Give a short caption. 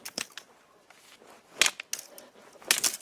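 Mini parang chopping thin shrub stems.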